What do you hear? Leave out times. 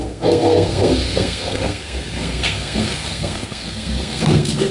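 Irregular soft scrapes, taps and rubbing on a bathtub's surface as a pet rat moves about and a hand moves near it.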